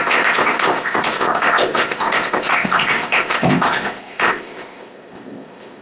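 A small audience applauding, many separate hand claps that thin out and die away about four and a half seconds in.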